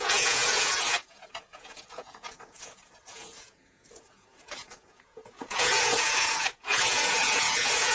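Power drill with an 8 mm bit drilling into a wooden speaker cabinet: a short burst at the start, then about four seconds of quieter rubbing and scraping as shavings are wiped off the panel, then steady drilling again from about six seconds in, with a brief stop about a second later.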